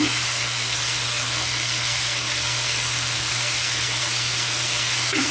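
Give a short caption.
Mixed vegetables sautéing in a stainless steel skillet: a steady soft sizzle over a low steady hum, with a few faint brief knocks.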